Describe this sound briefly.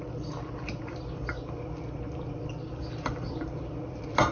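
A person eating baby back ribs close to the microphone: faint, scattered chewing and wet mouth clicks.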